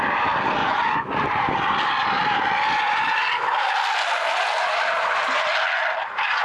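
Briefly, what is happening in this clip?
Car tyres squealing almost without break as cars drift sideways at high speed on asphalt, with engine noise under the screech. The squeal wavers in pitch and drops briefly a couple of times.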